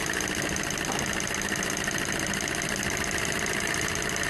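SH-021 coaxial swing-arm beta Stirling engine running fast and steady: a quick, even mechanical whirr of its swing-arm linkage and flywheel shaft.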